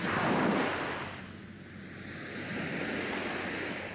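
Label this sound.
ocean waves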